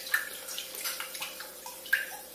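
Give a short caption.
Milk being poured into a saucepan, an uneven splashing pour.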